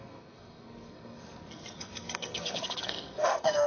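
A fast, high chirping trill about two seconds in, then a short call held at one steady pitch near the end.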